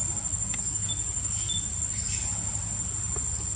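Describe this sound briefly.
Insects droning in one steady high-pitched tone, with a few faint clicks.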